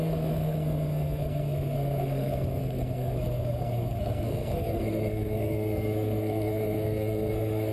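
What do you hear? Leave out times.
2009 Kawasaki ZX-6R's inline-four engine running at steady revs under heavy wind noise on the bike-mounted camera.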